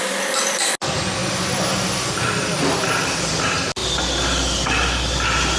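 Workshop machinery noise: a steady mechanical rumble and hiss with a low hum, broken twice by abrupt cuts.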